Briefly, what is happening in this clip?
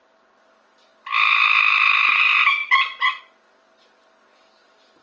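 Cope's gray tree frog calling.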